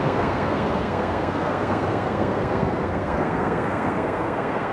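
Sea waves washing onto a beach, a steady rush of surf that slowly fades out near the end.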